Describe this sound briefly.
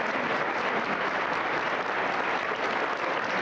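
A large crowd applauding, steady sustained clapping that keeps an even level throughout.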